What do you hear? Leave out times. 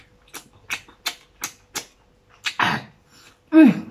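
A person eating crab by hand: a string of sharp, wet lip smacks and sucking sounds as shell pieces and fingers are sucked clean.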